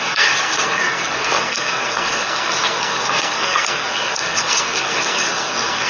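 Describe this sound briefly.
Scattered knocks and clunks of hands working on a Kubota Z421 zero-turn mower's engine area.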